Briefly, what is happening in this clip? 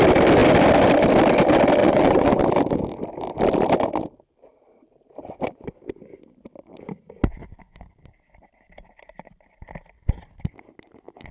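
Off-road skateboard wheels rolling fast over gravel, picked up close to the board: a loud, constant rumble and rattle mixed with wind on the microphone.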